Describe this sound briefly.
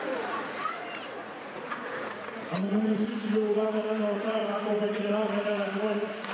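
Ice hockey game in a small arena: crowd and bench voices chattering, with sharp clacks of sticks and puck.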